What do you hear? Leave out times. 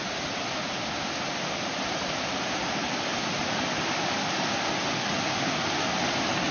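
Steady rushing roar of a waterfall, creek water pouring over stepped sandstone ledges into a pool.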